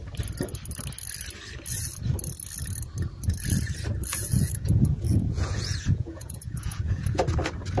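Spinning reel clicking and whirring as line is worked in against a hooked fish on a bent jigging rod, over a steady low rumble of wind and water.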